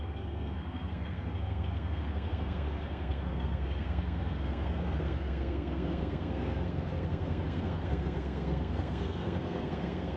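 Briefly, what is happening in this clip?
A locomotive-hauled passenger train approaches and passes close by. Its rumble builds steadily.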